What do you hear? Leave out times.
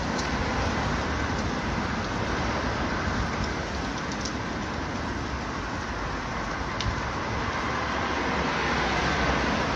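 Steady rushing noise of riding a bicycle, wind and road noise picked up by a hand-held phone, with a few faint clicks.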